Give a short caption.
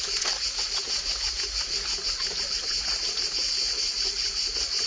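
Steady, high-pitched chorus of insects: a dense, fast-pulsing drone that does not let up.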